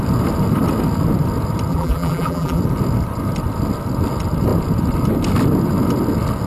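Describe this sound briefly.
Wind buffeting a handlebar-mounted action camera and bicycle tyres rolling on asphalt, a steady low rumble.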